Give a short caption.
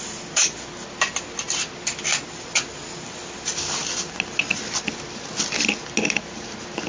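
Irregular sharp clicks, taps and light scraping of a screwdriver and small metal parts as a two-stroke engine carburetor is taken apart by hand: cover screws backed out and the cover and gasket lifted off.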